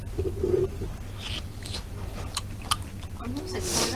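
People eating noodles at a table: quiet chewing, with a few sharp clicks of chopsticks and tableware late on, over a steady low room hum.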